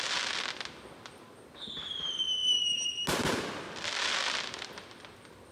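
Aerial fireworks: crackling from a fading burst, then a whistle falling slightly in pitch that cuts off at a sharp bang about three seconds in, followed by a second spell of crackling.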